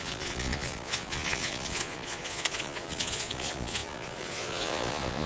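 Dry, powdery cement lumps being crushed and crumbled by hand, with many small gritty crackles as grit and powder pour down into a plastic tub.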